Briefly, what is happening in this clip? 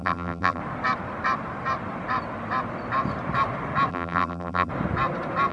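Egyptian goose calling.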